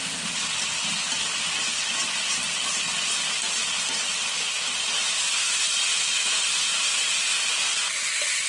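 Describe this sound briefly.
Duck curry sizzling in a steel wok as it is stirred with a metal spatula.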